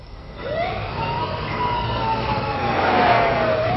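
A siren wailing: its pitch climbs quickly about half a second in, sinks slowly over the next two seconds, then begins to climb again near the end.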